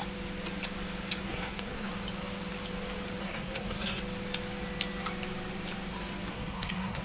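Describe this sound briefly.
Eating sounds: small, irregular clicks and smacks of mouth and fingers as watered rice (pakhala) is scooped by hand from a steel bowl and eaten, over a steady low hum.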